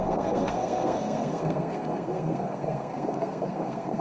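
Bubbling water noise recorded underwater, from scuba divers' exhaled air. It is loudest at the start and eases off after about a second, with a few faint clicks.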